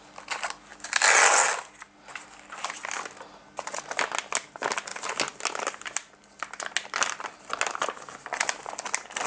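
Clear plastic packaging bag crinkling and rustling as it is handled, with light clicks and clatter from the cable connectors inside it. There is a loud burst of crinkling about a second in and another near the end.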